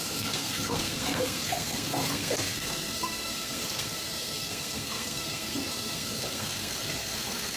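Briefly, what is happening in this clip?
Water spraying steadily from an LED light-up shower head and splashing in a tiled shower stall, with scattered small splashes and drips.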